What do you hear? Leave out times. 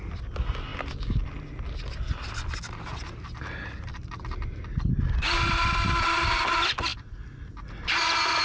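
Electric retractable landing gear of an E-flite F-16 Thunderbird jet cycling.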